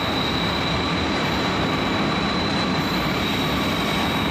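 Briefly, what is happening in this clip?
Freight train noise, a continuous loud rumble with train wheels squealing in one steady, high-pitched whine over it.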